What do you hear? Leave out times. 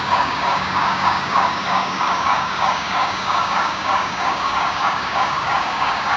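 Sound-equipped model steam locomotive chuffing in an even, steady rhythm as it runs, with a hiss under the beats.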